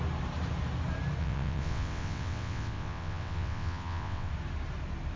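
Scania N94UD double-decker bus heard from inside the cabin while moving: the five-cylinder diesel engine runs with a steady low rumble, under a hiss of tyres on a wet road.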